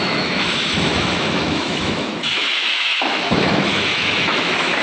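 Loud, steady industrial noise of a running 3D EPS wire mesh panel welding machine, with its welding heads and wire feed at work.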